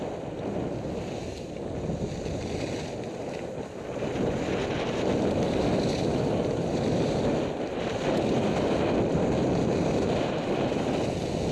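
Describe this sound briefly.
Wind rushing over the microphone of a skier going downhill, mixed with the hiss of skis sliding over groomed snow; the rush swells and eases several times.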